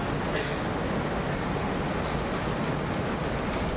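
Loud, steady rumbling noise, strongest in the low end, with a few faint clicks in it.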